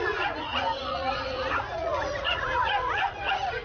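Crowd chatter mixed with many short, high yelps and squeals from small racing animals held in a wire starting pen.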